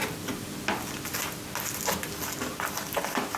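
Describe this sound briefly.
Close-miked eating sounds of a person chewing and swallowing mouthfuls of a soft chocolate truffle dessert with whipped cream.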